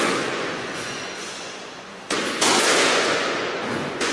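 Squash racket striking the ball and the ball smacking against the court wall: two sharp cracks close together about halfway through, each ringing on in the court's long echo.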